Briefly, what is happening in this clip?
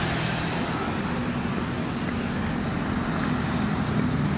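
Road traffic: motor scooter engines running past close by over a steady wash of traffic noise.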